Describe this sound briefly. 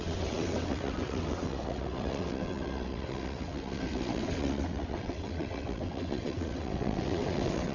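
BNSF freight cars rolling past.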